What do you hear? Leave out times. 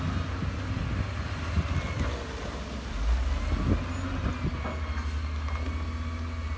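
Heavy diesel engine of construction machinery working: a deep, steady rumble with the engine pitch rising and falling, and a few short knocks.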